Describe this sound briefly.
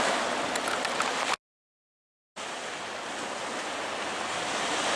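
Sea surf washing on a rocky shore.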